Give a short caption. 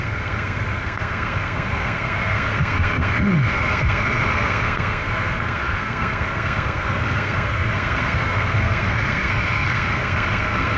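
Steady rush of air past a paraglider in flight, heard on the pilot's camera microphone.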